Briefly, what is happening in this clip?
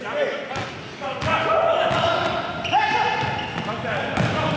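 Game sound of a basketball being dribbled and bounced on a hardwood gym floor, with players' voices calling out indistinctly, all echoing in a large hall.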